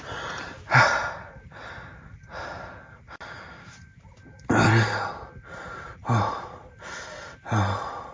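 A man breathing out heavily and sighing from the bitter cold, a series of loud, breathy exhales a second or two apart.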